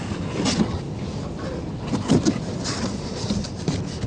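A cardboard box being opened by hand: the lid and flaps scrape and rustle in a few short strokes, the loudest just past the middle.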